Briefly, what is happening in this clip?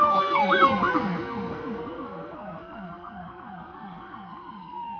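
Emergency vehicle sirens.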